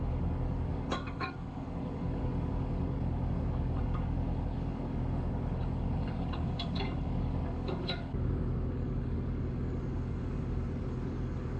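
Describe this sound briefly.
Farm machinery engine idling steadily, with sharp metal clinks and knocks from a three-point quick-attach hitch being fitted.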